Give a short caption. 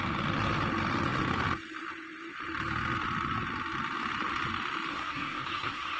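Belarus 510 tractor's diesel engine running under load as its front loader blade pushes and levels sand, its level rising and falling irregularly.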